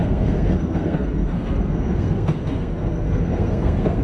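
R46 subway car running through a tunnel, heard from inside the car: a loud, steady rumble of wheels on the rails, with a couple of sharp clacks about two and a half seconds in. A thin steady high whine runs under it.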